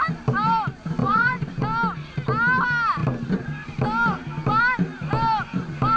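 Dragon boat crew shouting a loud rhythmic call, a short rising-and-falling shout repeated nearly twice half a second in time with the racing paddle strokes, over splashing water.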